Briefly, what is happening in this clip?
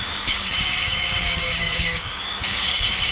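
Small handheld power tool with an abrasive head cleaning the positive terminal end of a salvaged 18650 lithium-ion cell ready for spot welding.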